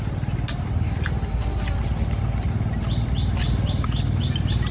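A small bird calling a rapid, regular series of short high chirps, about four a second, starting about three seconds in, over a steady low outdoor rumble with a few faint clicks.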